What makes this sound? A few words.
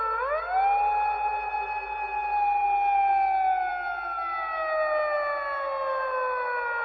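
siren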